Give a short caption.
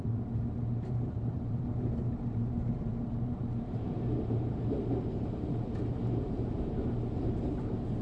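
Cabin running noise of a 787-series electric express train moving at speed: a steady rumble from the wheels and track with a low, even hum underneath.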